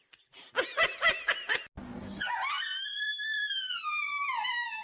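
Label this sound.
dog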